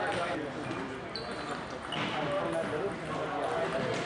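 Voices chattering in a busy table tennis hall, with scattered sharp clicks of celluloid table tennis balls being hit and bouncing on tables. There is a brief high squeak about one and a half seconds in.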